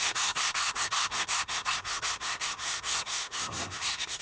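Coarse side of a hand sanding block rubbed back and forth across the bare, paint-stripped wood of an old window sash, in quick, even strokes.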